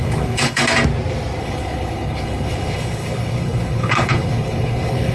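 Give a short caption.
Toilet in a Long Island Rail Road M3 railcar restroom: the plastic seat and lid clack sharply a few times.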